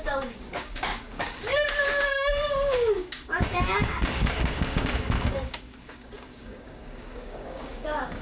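A young child's voice: a long, drawn-out vocal sound about two seconds in, then more speech over low knocks and handling bumps, which go quiet near the end.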